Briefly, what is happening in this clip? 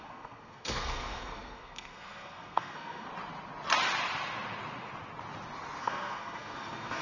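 Ice hockey play: sharp cracks of stick and puck and hits against the boards, echoing around the rink. About six hits.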